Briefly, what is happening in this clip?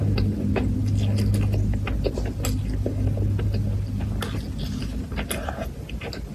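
Chewing and wet mouth sounds of eating rice and mutton liver curry by hand, with many small sharp clicks and smacks.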